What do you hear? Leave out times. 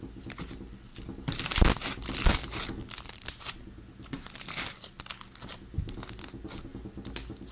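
Clear slime loaded with jelly cubes and beads being stretched, squished and kneaded by hand.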